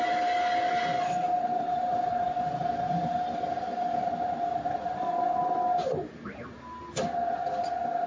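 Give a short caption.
CNC gantry machine's drilling head spindle running with a steady high whine as the drill works into a steel plate.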